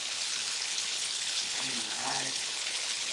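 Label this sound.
frying meat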